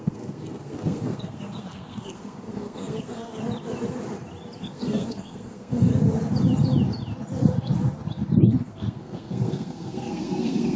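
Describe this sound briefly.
Honeybees buzzing at a hive entrance. The buzz swells loudly several times as bees fly close past.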